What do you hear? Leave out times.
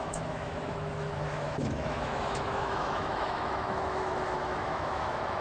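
Steady low hum and rumble of a motor vehicle running.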